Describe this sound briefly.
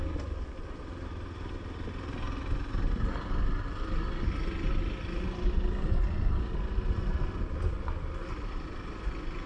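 Motorcycle engine running while the bike is ridden along, with an uneven low rumble of wind buffeting the microphone.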